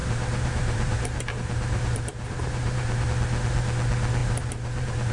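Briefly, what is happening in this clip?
A steady low mechanical hum with a few light mouse clicks, some in quick pairs, as lines are drawn in CAD software.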